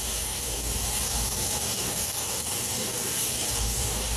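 Hot oil sizzling steadily in a sauté pan as cooked rice is added, an even hiss.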